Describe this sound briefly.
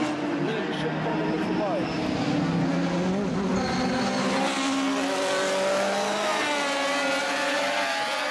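Several autocross race car engines racing together, their pitches rising and falling through revving and gear changes.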